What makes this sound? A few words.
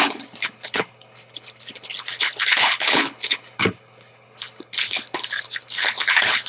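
foil wrapper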